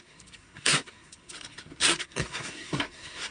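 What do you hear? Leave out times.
Irregular clicks, clinks and knocks of small metal parts (screws and hinges) and laminated plywood panels being handled on a workbench, with short gaps between them.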